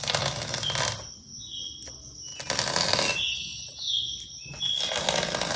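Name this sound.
masking tape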